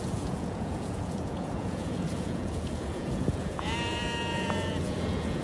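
A Harri sheep bleats once, about four seconds in: a single call lasting about a second, over steady background noise.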